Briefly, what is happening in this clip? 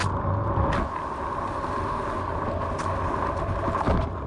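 Onewheel XR hub motor whining steadily while riding, over rumble from the tyre and wind, with a number of short sharp clicks or knocks along the way.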